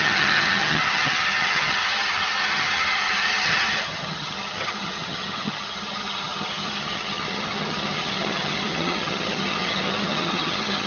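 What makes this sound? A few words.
steam train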